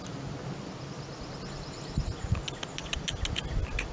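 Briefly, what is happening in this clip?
Dry grass and weeds crackling and snapping as a nine-banded armadillo roots through them.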